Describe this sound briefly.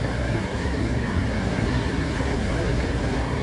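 Sea surf breaking over and washing around rocks, a steady rushing that rises and falls in slow swells.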